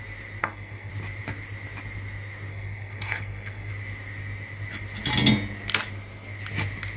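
Light clicks and ticks of fingers handling a small perfboard and bending thin component leads through its holes, with a louder clatter about five and a half seconds in. A steady low electrical hum runs underneath.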